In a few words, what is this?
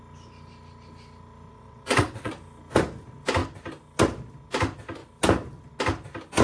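drop table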